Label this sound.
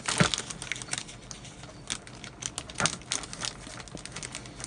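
plastic wrapping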